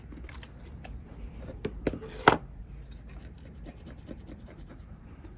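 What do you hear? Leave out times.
Irregular small clicks, taps and scrapes of pliers, a soldering iron and wires being handled on a calculator's circuit board, over a low steady hum.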